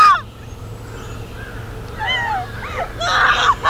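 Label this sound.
woman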